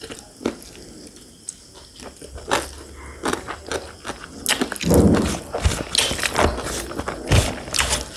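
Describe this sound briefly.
Close-miked eating sounds: chewing of pork and rice with wet smacks and crunches, and fingers working rice on a banana leaf.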